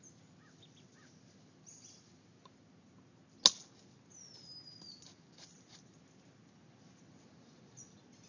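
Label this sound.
flintknapping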